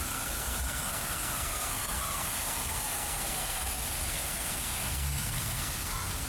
Millennium Park, Chicago, IL, USA - Crown Fountain - Street Level, Day Time
Recorded with Zoom H4N at the Crown Fountain. It was 82 °F, and children were playing in the fountain.
2 June 2017